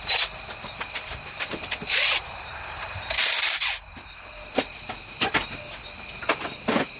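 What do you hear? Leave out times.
Scattered metallic clicks and knocks of hand tools working on a small-block Chevy 350's exposed valve train.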